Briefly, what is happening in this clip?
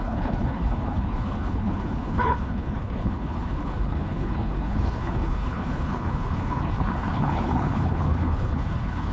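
Steady road traffic, cars and buses driving over cobblestones with a continuous low rumble of tyres and engines.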